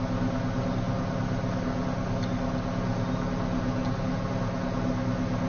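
A steady low machine hum at an even level, with a couple of faint ticks over it.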